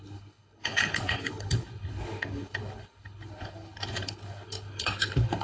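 Small screwdriver and hands working on the metal parts of an opened hard disk: light metal clicks, clinks and scrapes, loudest in a cluster about a second in, then scattered lighter clicks.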